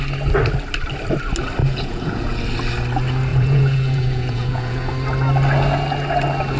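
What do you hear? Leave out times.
Muffled underwater sound of water moving and bubbling around a submerged camera, with a few knocks.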